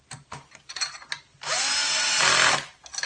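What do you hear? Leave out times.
Small cordless drill-driver, set to a low torque setting, driving a screw through a thin aluminium bracket into a power supply's metal case. A few light handling clicks come first.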